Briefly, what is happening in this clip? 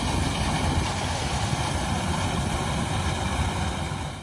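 Claas Lexion 760 combine harvester running under load as it harvests corn, a loud, steady engine and machinery noise.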